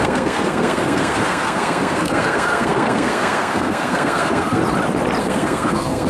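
Wind buffeting the microphone in uneven gusts over the steady jet noise of a twin-engine airliner rolling along the runway, with a faint wavering engine whine.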